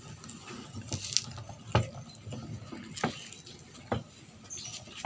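Rusty old rice thresher's spiked wooden drum spinning on its chain drive, giving a faint rattle with a sharp click or knock about once a second.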